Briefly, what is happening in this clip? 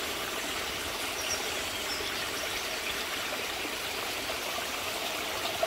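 Steady, faint rush of a small forest stream running over stones.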